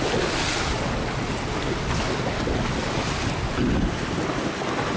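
Wind buffeting the microphone over choppy water washing against a harbour seawall, with a hissy gust about half a second in.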